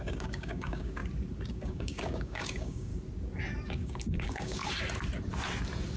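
A dog biting and crunching small baked dog biscuits taken from a hand: a scatter of faint crunches and clicks.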